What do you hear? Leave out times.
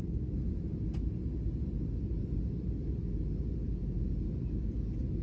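Steady low rumble of an airliner's cabin noise in flight, heard from a window seat.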